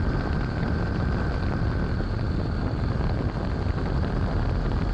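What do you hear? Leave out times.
A 2007 Honda Shadow Aero 750 V-twin motorcycle being ridden at speed, its engine running under heavy wind rush on a bike-mounted microphone.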